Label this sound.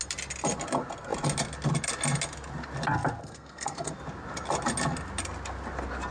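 ratchet wrench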